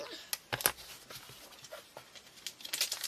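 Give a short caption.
Strips of adhesive tape peeled off their backing and pressed onto a cardboard shipping box, with crinkling, tapping and handling of the cardboard in irregular short sounds.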